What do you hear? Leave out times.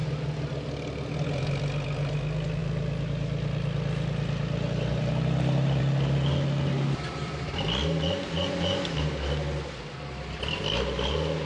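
Lifted Jeep Cherokee XJ's engine pulling under load on a rough dirt trail, revving up and down in several bursts as the driver works the throttle over the ruts.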